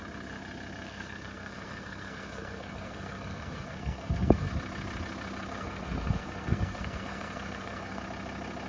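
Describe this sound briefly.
A vehicle engine running steadily.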